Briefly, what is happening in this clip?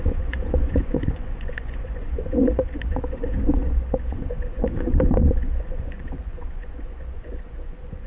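Underwater ambience picked up through a camera housing: a steady low rumble of water moving past it.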